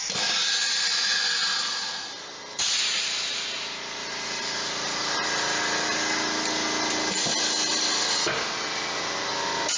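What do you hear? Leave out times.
Morgan G-100T pneumatic injection press making a shot.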